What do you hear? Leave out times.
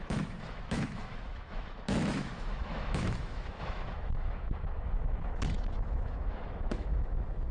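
Italian aerial firework shells bursting overhead.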